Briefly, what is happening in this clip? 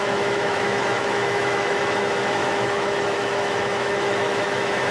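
Steady cockpit noise of the Boeing T-X jet trainer in flight: a constant whine over rushing air.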